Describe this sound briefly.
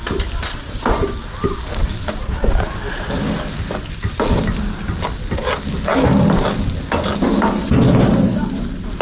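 Greens frying and sizzling in a pan over a wood fire while a spoon stirs them, knocking and scraping against the pan.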